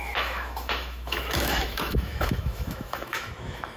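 A back door being opened: a few sharp clicks from the handle and latch, the strongest about one and a half seconds in, then light knocks and footsteps as someone steps out through it.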